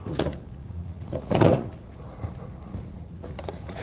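A few short knocks, with a louder thud about one and a half seconds in: a plastic mixing bucket being set down and handled on a plastic-sheeted work table.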